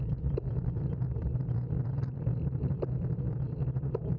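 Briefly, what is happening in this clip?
Steady wind rumble on a bike-mounted action camera's microphone while cycling along a road.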